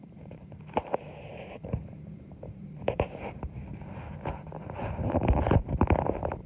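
Rustling of hospital bedding and handling noise on a phone's microphone, with scattered sharp clicks, heaviest near the end as the phone is turned around.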